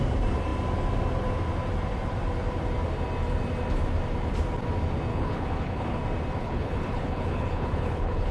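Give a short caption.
Cabin sound of an MAN A22 Euro 6 city bus with a Voith automatic gearbox driven hard.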